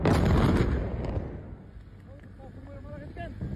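A large explosion in a wildfire: a sharp blast, then a heavy rolling rumble that dies down over about a second. People's voices follow faintly in the later part.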